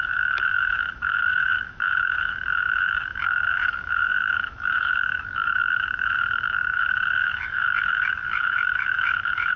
Frogs near Babenhausen, Deutschland - Noisy Frogs in a spring evening in a big puddle
Recorded with a Zoom H2n during a stroll trough the fields and woods near Babenhausen - a sunny Saturday evening after a cold and rainy day. Next to the town so much nature - so amazing, we love this place!